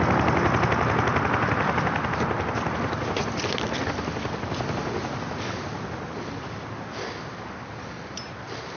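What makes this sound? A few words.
gunfire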